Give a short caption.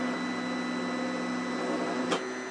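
Stepper motors of a Trinity Labs Aluminatus 3D printer, driving its lead-screw axes, whining in steady pitched tones as the print head traces the first layer at slow speed.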